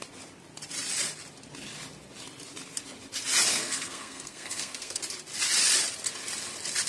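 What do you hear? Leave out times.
Dry red dirt clumps crushed and rubbed by hand against a wire-mesh sieve.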